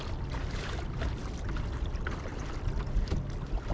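Wind buffeting the microphone, with water slapping against the hull of a small boat on choppy water.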